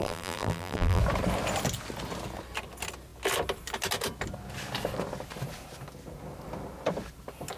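Mazda 2 car door shutting with a heavy thump about half a second in, followed by a run of rattling clicks near the middle and a single click near the end, as keys and cabin fittings are handled before the engine is started.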